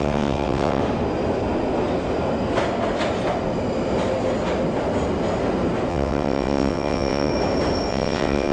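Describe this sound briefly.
Subway train running, heard from inside the car: a steady rumble with faint high-pitched squeal from the wheels on the rails.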